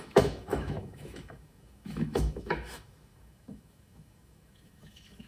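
Plastic gas can being handled and its spout knocked into a chainsaw's fuel filler: clunks and rattles in the first second and again about two to three seconds in. After that it goes quieter while fuel pours into the tank.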